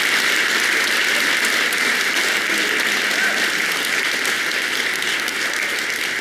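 Congregation applauding: dense, steady clapping from a large crowd that holds through and eases slightly near the end.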